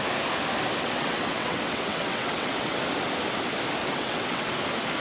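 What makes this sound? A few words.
waterfall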